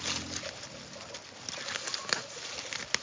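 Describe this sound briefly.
Grass and weeds being pulled by hand from the cracks of a stone path, tearing and rustling with crackling snaps of roots and stems.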